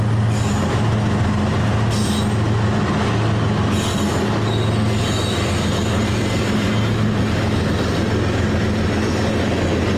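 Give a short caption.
Diesel freight locomotive horn sounding the grade-crossing signal.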